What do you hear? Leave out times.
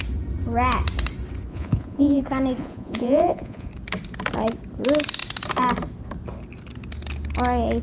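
A child's short wordless vocal sounds, rising in pitch, mixed with sharp clicks of small plastic Beyblade parts being handled.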